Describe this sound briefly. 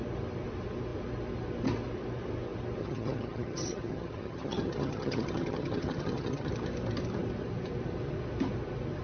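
Mitsubishi 1/4-inch split-needle-bar double-needle walking-foot lockstitch machine sewing heavy fabric.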